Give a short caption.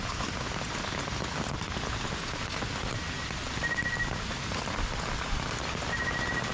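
Heavy rain falling on a tent's fly, heard from inside the tent as a dense, steady patter.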